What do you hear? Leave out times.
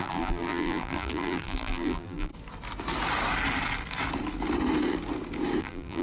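Crisp crunching bites into soft, snow-like white frozen ice, a rapid run of crunches and chewing.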